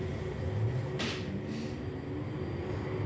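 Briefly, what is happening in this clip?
Moskva-2020 metro train pulling away and gathering speed, heard from inside the car. The traction drive's whine rises in pitch, and the running rumble grows louder with repeated clacks from the wheels over the track.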